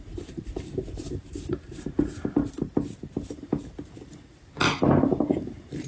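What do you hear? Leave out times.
Light, irregular clicking and scratching of a small screwdriver and tiny metal and plastic parts being worked on a bench, as screws are taken out of an HO-scale locomotive motor.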